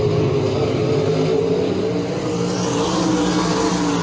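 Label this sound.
race car engine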